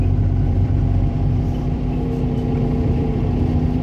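City bus running on the road, heard from inside the passenger cabin: a steady engine and drivetrain hum with a faint held tone over it that fades out near the end.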